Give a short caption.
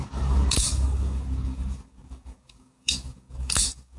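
Morrf 4 flipper folding knife with a titanium handle being flipped open and closed by hand.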